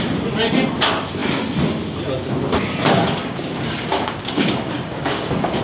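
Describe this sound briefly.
Scattered knocks, rattles and rustling from gear being handled, with faint voices in the background.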